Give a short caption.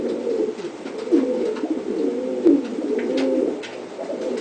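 Several racing pigeons cooing continuously, their low coos overlapping one another.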